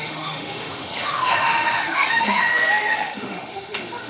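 A rooster crowing once, a single call of about two seconds starting about a second in, over the chatter of a crowd.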